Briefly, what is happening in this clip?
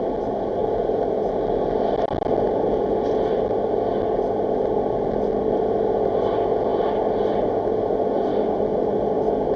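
Steady road and engine drone heard inside a moving car's cabin, with a constant low hum running under the tyre noise.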